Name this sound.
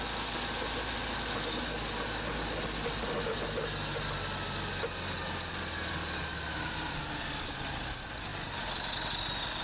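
bus engine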